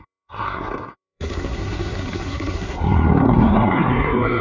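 Wild boar grunting twice in short bursts, then about a second and a half of harsh, steady rasping noise, then a louder cry rising in pitch that cuts off suddenly at the end.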